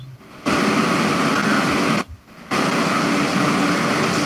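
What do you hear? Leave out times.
Loud, even static hiss that switches on and off abruptly, in four stretches after a near-silent start.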